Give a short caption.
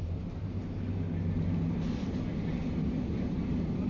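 Historic electric tram running along city street track: a steady low rumble from the wheels and running gear, with frequent clicks and knocks of the wheels on the rails.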